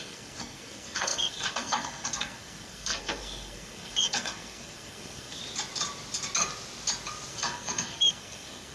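Canary moving about in a wire cage: scattered light clicks and taps, with three short high chirps.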